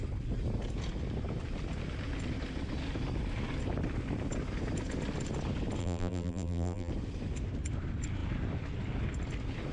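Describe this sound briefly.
Mountain bike descending a dirt flow trail: steady wind buffeting on the GoPro's microphone over the rumble of the tyres, with scattered clicks and rattles from the bike.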